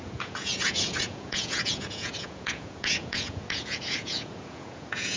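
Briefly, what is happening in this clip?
Chalk scraping across a chalkboard in short writing strokes, with sharp taps of the chalk against the board between them.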